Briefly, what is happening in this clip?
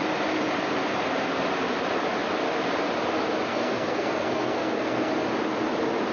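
Steam-powered sawmill running: a loud, steady mechanical noise with a faint low hum and no separate knocks or breaks.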